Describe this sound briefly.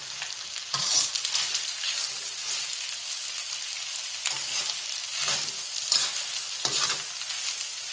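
Chicken and vegetable noodles sizzling in a hot frying pan as they are stir-fried and tossed, a steady hiss with irregular scrapes and knocks of the utensil against the pan.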